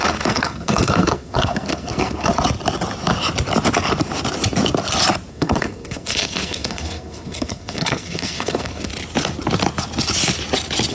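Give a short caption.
Wrapper of a random Beyblade booster being torn and crinkled by hand.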